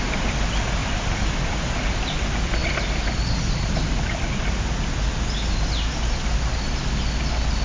미조항 대왕태나무 2번 방문 Giant bamboo 2nd visit
미조항 대왕태나무 2번 방문_Giant bamboo 2nd visit